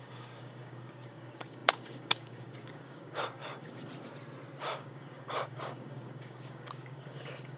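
Eating grilled fish by hand: two sharp clicks about one and a half seconds in, then several short, soft breathy sounds of someone eating, over a steady low hum.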